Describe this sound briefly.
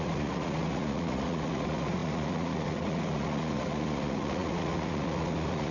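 Cessna 150's four-cylinder Continental O-200 engine and propeller droning steadily in flight, heard inside the small cabin, with rushing airflow noise underneath.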